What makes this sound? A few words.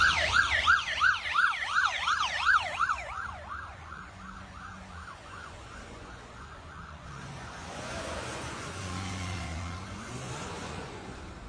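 police siren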